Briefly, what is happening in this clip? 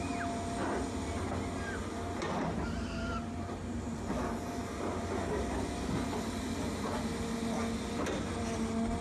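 John Deere excavator's diesel engine running steadily with a droning hum as the machine digs at the base of a tree. About five sharp knocks ring out over it.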